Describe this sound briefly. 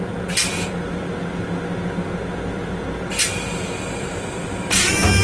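M7 railcar restroom toilet finishing a flush.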